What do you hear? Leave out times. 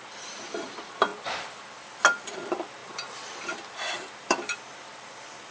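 Scattered light metal clinks and knocks as a steel wheel-bearing spindle and small parts are shifted and set on the plates of a hydraulic shop press, with some soft rubbing in between.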